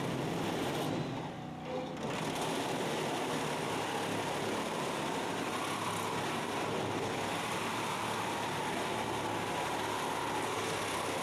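Corded reciprocating saw (Sawzall) running as its blade cuts through the sheet-metal skin of a truck's sleeper cab. The saw sound drops away briefly about a second in, then runs on steadily.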